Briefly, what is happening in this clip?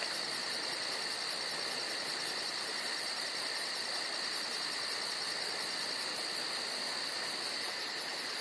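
Insects chirring steadily in a continuous high trill.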